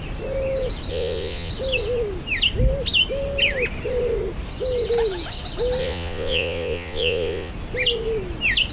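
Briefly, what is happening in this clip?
Outdoor dawn-chorus-style birdsong: small songbirds chirping steadily.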